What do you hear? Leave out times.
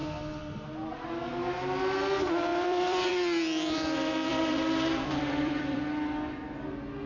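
Sport motorcycles on a racetrack passing one after another at high revs.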